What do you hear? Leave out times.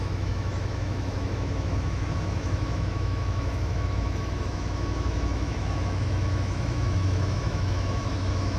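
Diesel locomotive of a freight train pulling out past the camera, with a steady low engine drone and a faint steady whine above it.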